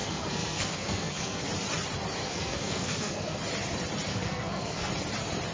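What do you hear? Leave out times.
Steady din of a snack packing line running, a bucket-elevator conveyor and automatic pouch packing machine.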